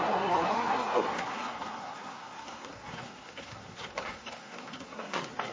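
1922 Aveling & Porter steam road roller running slowly along the road. A loud rushing hiss fills the first second or so and fades away, then irregular clanks and knocks from the machine take over near the end.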